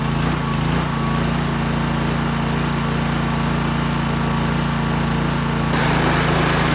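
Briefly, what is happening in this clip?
Gas-engine pressure washer running steadily, its wand spraying a hissing jet of water onto lawn mower decks.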